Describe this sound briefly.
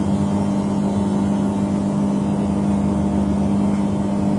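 Samsung Ecobubble WW80J5355MW washing machine on a 1200 rpm spin-only cycle, its drum motor winding down.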